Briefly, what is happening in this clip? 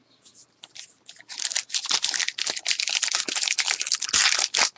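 Foil wrapper of a 2013 Topps Gypsy Queen baseball card pack being torn open and crinkled by hand.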